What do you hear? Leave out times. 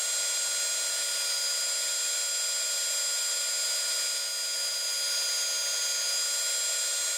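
Small electric scroll saw running with a steady high whine as its fine blade cuts acrylic light-guide panel and epoxy resin.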